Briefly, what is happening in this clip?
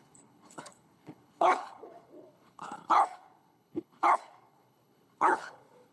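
Small puppy barking at ants in the lawn, a defensive reaction.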